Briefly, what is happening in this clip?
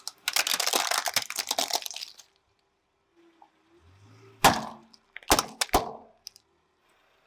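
A car tyre crushing plastic toy cars.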